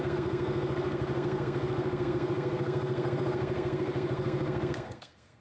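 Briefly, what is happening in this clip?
KTM Duke 200's single-cylinder engine idling steadily with an even, rapid pulse.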